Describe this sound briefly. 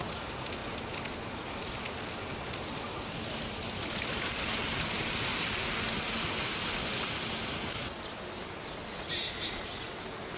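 Mushrooms sizzling in a skillet over a campfire after a splash of cognac is flambéed in the pan.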